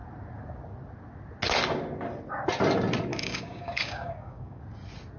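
A Daisy Red Ryder spring-piston BB gun firing once with a sharp crack, followed by a run of smaller clicks, rattles and a metallic ping over the next couple of seconds.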